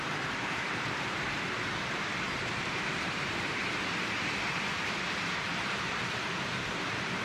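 O gauge toy trains running on three-rail track: a steady rolling rumble and hiss of metal wheels and motors, swelling a little midway as a passenger train passes, then a coal train.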